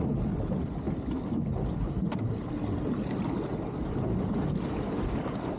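Wind buffeting the microphone, with water lapping and slapping against a boat's hull in open-ocean swell. A single sharp click about two seconds in.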